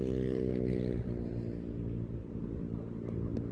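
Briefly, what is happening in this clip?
An engine running nearby with a steady hum.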